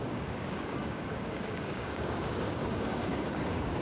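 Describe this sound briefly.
Ocean surf washing onto the beach.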